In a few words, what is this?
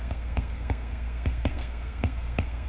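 stylus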